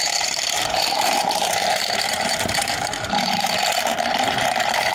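Truck engine sound running, a steady rough drone that dips briefly about a second in and again a little after three seconds.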